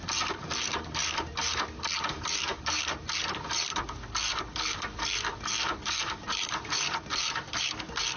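Hand socket ratchet on an extension clicking in a fast, even rhythm of about four clicks a second as it turns out a motor-mount support bracket bolt.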